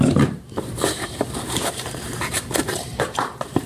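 A spoon stirring thick fluffy slime (glue, shaving cream and saline solution) in a bowl. It makes irregular sticky crackles and clicks of the spoon against the bowl, with a dull thump just after the start.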